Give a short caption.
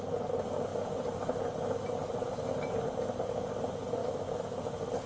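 Steady hum and rumble of a lidded pot of nameko miso soup boiling on an induction cooktop.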